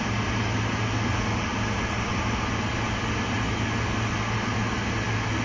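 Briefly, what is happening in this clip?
Steady cockpit noise of an aircraft in flight: the engines and airflow make a constant low hum that does not change.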